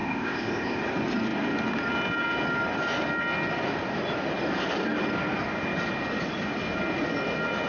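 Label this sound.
freight train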